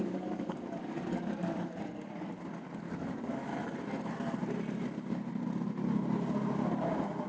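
1992 Isuzu Panther's 2300 cc diesel engine idling steadily.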